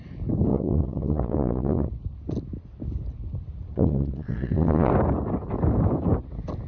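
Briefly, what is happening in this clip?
Gusty wind hitting a phone's microphone: a low rumbling noise that surges and drops unevenly.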